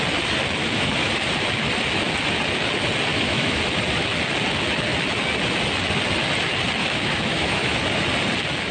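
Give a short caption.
Floodwater rushing loudly and steadily through the dam's open spillway gates, a continuous churning roar of water.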